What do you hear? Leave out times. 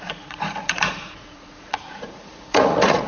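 Mignon index typewriter being worked by hand: a string of irregular mechanical clacks as its type cylinder strikes letters.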